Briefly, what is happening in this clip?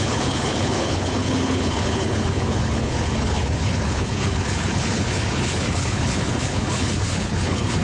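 A train rolling past close by.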